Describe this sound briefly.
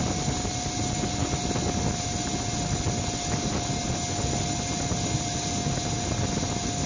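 Gas turbine engine of a Rover Jet 1 recreation, burning kerosene, running with a steady whine over a loud hiss.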